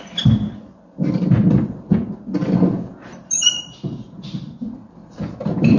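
Sash weight being fed back into the weight pocket of a sash-and-case window: it knocks and rumbles against the wooden case, with sharp knocks near the start and near the end and a short high squeak about three and a half seconds in.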